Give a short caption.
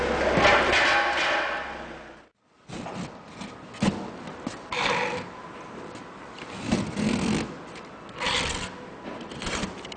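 Wooden pallet runners and a large cardboard crate being handled on a concrete floor: rubbing and scraping of wood and cardboard.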